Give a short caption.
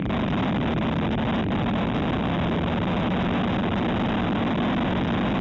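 Dirt-track modified race car's V8 engine heard close up from the car, running loud and steady.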